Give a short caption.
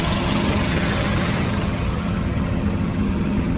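Small kei-car engine of a Suzuki Wagon R / Mazda AZ-Wagon idling steadily with the air-conditioning running, a constant hum under a rushing noise, during an A/C refrigerant recharge with the charge at about the right level.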